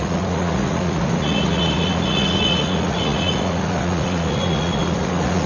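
Steady low hum and whir of machinery running, most likely the samosa-sheet making machine. Faint high-pitched squeaks come and go a few times in the middle.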